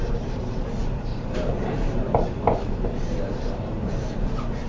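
Dry-erase marker scratching and rubbing on a whiteboard as a circuit diagram is drawn, with two short, sharper strokes about two and a half seconds in.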